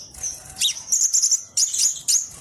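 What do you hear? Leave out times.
Crimson sunbird singing.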